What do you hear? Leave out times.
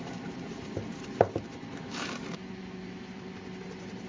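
Steady hum of running bench equipment.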